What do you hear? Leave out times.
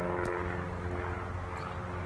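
A car engine idling steadily, heard as a low, even hum.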